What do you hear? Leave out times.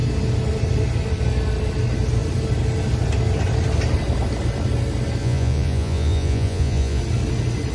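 TECO Line streetcar running along its track, heard from inside the front cab: a steady low rumble with a constant hum.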